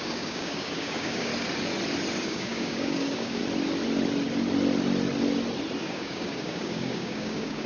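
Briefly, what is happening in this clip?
Night city-street traffic.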